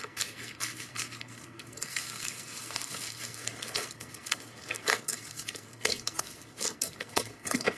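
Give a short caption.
Hands working slime and foam beads in a glass bowl. First come faint wet squishes and small crackles from clear slime with water beads.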